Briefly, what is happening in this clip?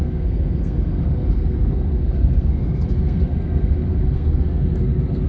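Cabin noise inside an Airbus A321 taxiing along the runway: a steady low rumble from the wheels and airframe, with a steady hum from its IAE V2500 engines at low taxi power.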